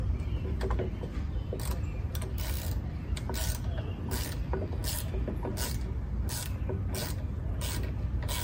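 A screw being turned by hand into a plastic wall anchor through a wall-mounted bracket, each turn giving a short scraping rasp, about one every 0.7 seconds.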